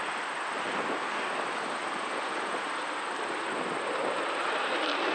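Lockheed Martin F-35 fighter's single F135 turbofan heard in its take-off climb: a steady, loud rush of jet noise.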